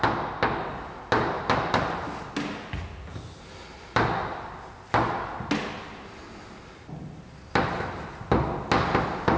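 Chalk writing on a blackboard: an irregular run of sharp taps as the chalk strikes the board, each ringing briefly, with scratchy strokes between them and a short lull just past the middle.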